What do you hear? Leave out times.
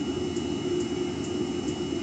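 Webasto diesel parking heater running steadily at full burn.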